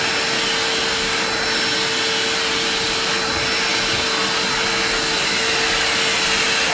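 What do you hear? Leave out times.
Numatic Henry cylinder vacuum cleaner running steadily on carpet, its motor holding one steady hum under a rush of air. The air note swings up and down in pitch now and then as the floor nozzle is pushed back and forth.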